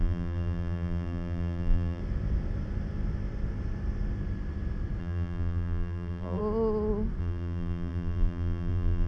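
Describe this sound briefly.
KTM Duke motorcycle engine running at a steady cruise, with low wind rumble on the microphone.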